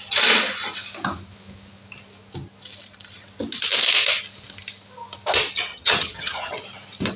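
Utility knife cutting through packing tape and plastic wrapping on a parcel, the plastic crinkling and crackling in irregular bursts, the loudest about four seconds in.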